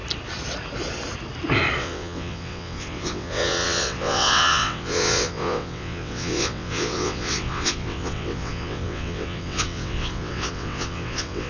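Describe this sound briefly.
Eating noises from a person eating spicy chilli-dressed squid.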